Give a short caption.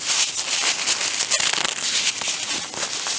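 Close-miked eating sounds of a person eating a cheeseburger and fries.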